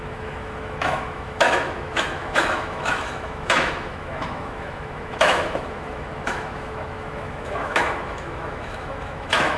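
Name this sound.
caster brake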